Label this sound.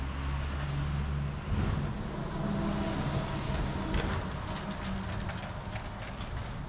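vehicle engine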